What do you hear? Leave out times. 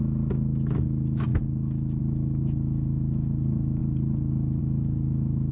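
An engine on the boat runs with a steady, even hum.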